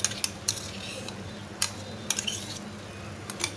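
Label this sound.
spoon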